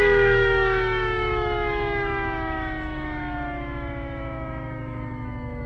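Small 240-volt electric motor siren winding down: its wail falls steadily in pitch and fades as the rotor slows after the power is switched off.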